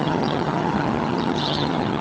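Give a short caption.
Class 37 diesel locomotive's English Electric V12 engine running as the locomotive approaches slowly.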